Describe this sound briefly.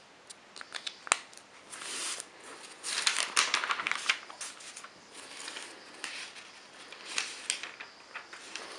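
Newspaper pages being turned and handled, the thin newsprint crinkling and rustling in several irregular bursts.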